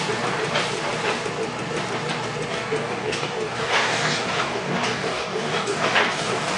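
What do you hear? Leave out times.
Oster bread maker's kneading motor running with a steady hum, with a few sharp knocks against the machine.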